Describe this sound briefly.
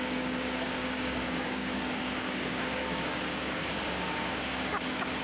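Mini excavator's engine running steadily at constant pitch, with a steady hum from the machine as its arm works.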